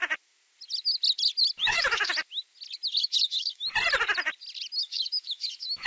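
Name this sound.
rodent squeak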